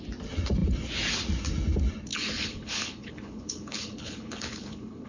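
Someone chewing crunchy potato chips close to the microphone: irregular short crunches, with a few heavier low bumps about a half to two seconds in.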